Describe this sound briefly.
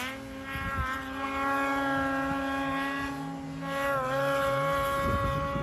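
Snowmobile engine revving hard.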